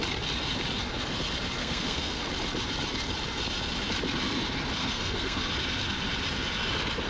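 Enduro motorcycle engine running steadily as it is ridden along the trail, heard up close.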